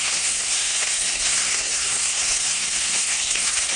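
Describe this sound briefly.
Sliced pointed gourd frying in hot mustard oil in a non-stick kadai: a steady sizzle with a fine crackle as the pieces are stirred with a wooden spatula.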